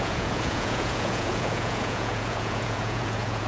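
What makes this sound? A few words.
waves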